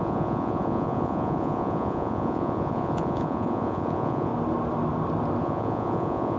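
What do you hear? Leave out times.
A steady mechanical drone with several fixed pitches, unchanging throughout. Over it come faint, scattered sharp ticks, which fit cats crunching dry kibble.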